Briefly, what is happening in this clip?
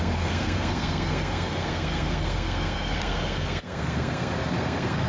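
1968 Oldsmobile 442's rebuilt 400 V8 running with a steady exhaust note.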